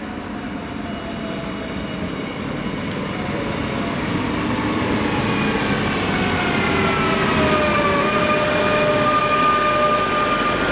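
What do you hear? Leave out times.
CP series 2240 electric multiple unit arriving and braking to a stop at a platform.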